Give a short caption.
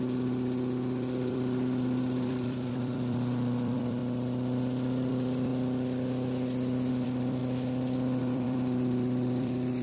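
Gas push lawnmower's small single-cylinder engine running steadily at high speed. It is spinning an impeller fitted in place of the blade, which blows air out of a side chute as a leaf blower.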